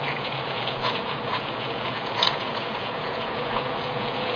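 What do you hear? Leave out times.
Syrian hamster scratching and digging in the granules of a plastic sand bath: scattered small scrapes and clicks.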